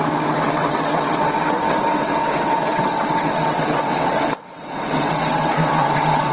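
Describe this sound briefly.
Automatic welded wire mesh roll machine running.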